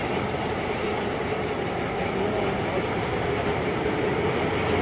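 Steam locomotive on a rotating turntable: a steady rumble of running machinery with a held hum.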